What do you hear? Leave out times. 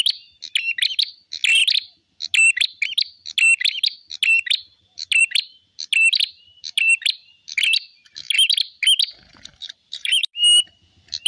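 Ashy tailorbird (prenjak kepala merah) giving its aggressive fighting call: loud, sharp, high chirping notes repeated in quick runs with only brief gaps. It is a territorial challenge call of the kind used to lure wild birds.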